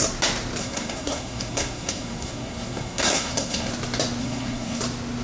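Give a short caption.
Two cats play-wrestling on carpet: irregular soft taps and scuffs of paws and bodies.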